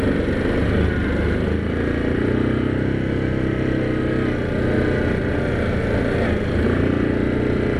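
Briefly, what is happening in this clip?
ATV engine running steadily under way, its pitch drifting gently up and down with the throttle.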